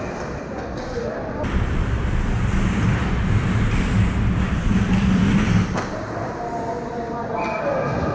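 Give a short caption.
Hockey skate blades scraping and hissing on rink ice during play, with a few brief squeals from the blades, in a reverberant arena.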